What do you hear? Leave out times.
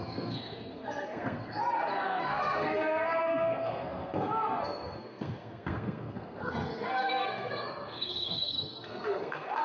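A basketball bouncing on a hardwood gym floor, with players' and spectators' voices calling out, echoing in a large gym hall.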